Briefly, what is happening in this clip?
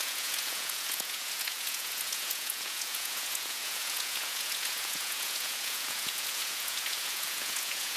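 Steady rain falling, an even patter with scattered sharper drop hits.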